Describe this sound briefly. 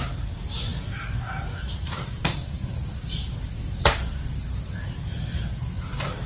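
Burpees.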